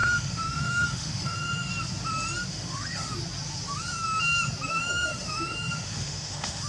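A series of short, whistle-like animal calls, about two a second, in two bouts with a brief pause between, over a steady low rumble.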